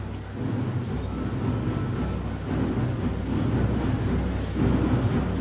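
Boys' Brigade band drums heard as a muffled low rumble, swelling louder in steps about every two seconds.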